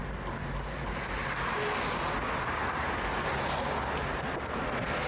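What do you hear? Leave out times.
Wind rushing over the microphone of a moving bicycle, mixed with street traffic noise, steady throughout.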